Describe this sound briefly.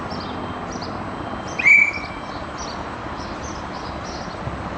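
Steady running hum of an Auckland AM-class electric multiple unit standing at a platform, with birds chirping throughout.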